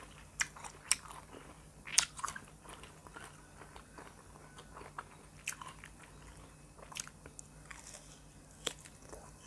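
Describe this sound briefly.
Close-miked biting and chewing of firm R2E2 mango slices, with sharp crunches at irregular intervals over a low steady hum.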